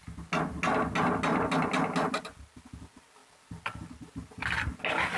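Wooden spatula stirring and scraping green peas in a granite-coated nonstick kadhai: a quick run of scrapes and knocks, a pause of about a second past the middle, then more stirring.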